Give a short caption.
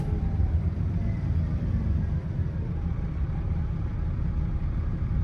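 Dennis Trident double-decker bus's diesel engine running hard under load, heard from inside the saloon.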